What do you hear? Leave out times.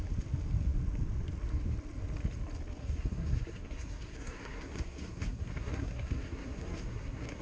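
Mountain bike rolling fast down a dirt and rocky trail: tyres rumbling over the ground, with sharp clunks and rattles from the bike over roots and rocks, under heavy wind buffeting on the microphone.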